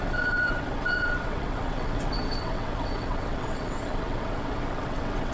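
Reversing alarm beeping about once every 0.7 seconds, stopping after two more beeps about one and a half seconds in. Under it the truck's diesel engine idles steadily.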